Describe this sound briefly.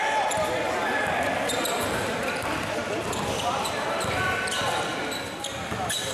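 Basketball game in an echoing gym: the ball bouncing on the court, sneakers squeaking, and players' voices calling out indistinctly.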